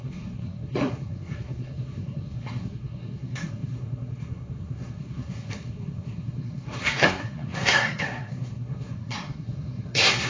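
A steady low hum, with scattered knocks and clatters: a longer rattling clatter about seven seconds in and another knock near the end.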